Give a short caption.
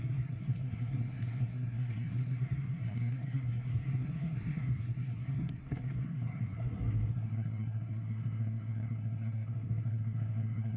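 Steady drone of a light aircraft's engine and propeller heard inside the cockpit on a night landing approach.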